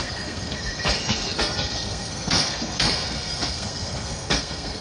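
Train wheels knocking over rail joints and points as the train rolls slowly, the knocks coming in pairs about half a second apart over a steady running rumble.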